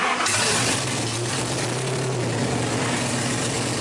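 Supercharged Hemi V8 in a 1940 Dodge pickup hot rod firing up with a loud burst and settling within about half a second into a steady, loud idle through its open headers.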